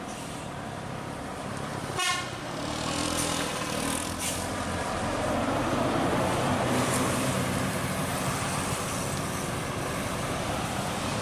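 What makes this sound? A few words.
bus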